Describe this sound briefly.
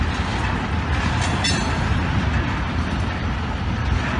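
Freight train tank cars rolling past on the rails, a steady rumble of wheels on track.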